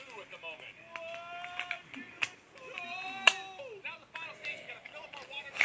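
A child's voice, soft and drawn out, heard twice, with a few light clicks from small items and a plastic cup being handled.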